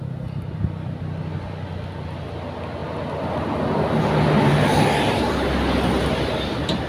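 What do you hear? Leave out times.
Road traffic passing close by, at least one vehicle a motorcycle: three engine sounds, each swelling up as it nears and fading as it goes.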